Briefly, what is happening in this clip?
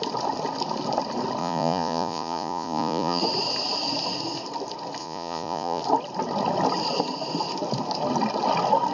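Muffled underwater sound picked up by a diver's camera: a steady churning water rumble.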